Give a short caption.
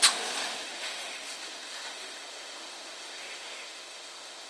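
Mazda Bravo 4x4 ute's engine running at low revs as the truck crawls over a rutted dirt track.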